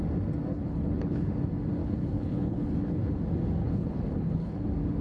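Cabin noise inside an Airbus A319 on its landing approach: the steady roar of the jet engine and rushing air beside the wing. A steady hum runs through it, fades in the middle and comes back near the end.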